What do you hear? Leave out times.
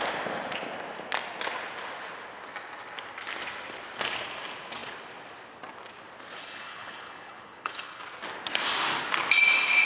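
Ice hockey practice sounds: several sharp puck and stick impacts.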